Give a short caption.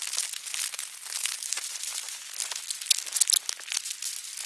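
Backpack and dry bags rustling and crinkling in quick, irregular crackles as gear is stuffed and packed away.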